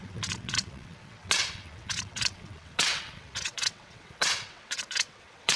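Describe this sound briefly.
Henry lever-action .22 rifle firing .22 Short rounds in a long string of sharp, light cracks, with the clack of the lever being worked between shots. The shorts feed and fire through the lever action without trouble.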